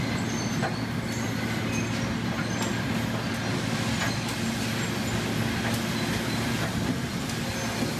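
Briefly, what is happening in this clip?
Sawmill log-handling machinery running: conveyors, chains and motors making a loud, steady industrial din over a constant low hum, with scattered clatter.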